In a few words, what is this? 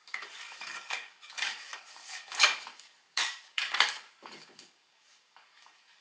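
wooden utensils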